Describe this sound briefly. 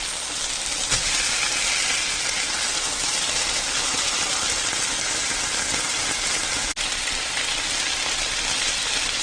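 Besan pudla (gram-flour pancake) sizzling as it fries in the pan.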